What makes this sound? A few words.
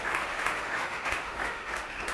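applause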